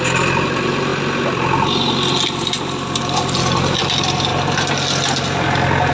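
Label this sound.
backhoe loader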